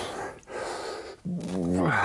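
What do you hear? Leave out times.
A man breathing hard under exertion during heavy single-arm dumbbell rows: sharp breaths and three short groaning exhales that fall in pitch.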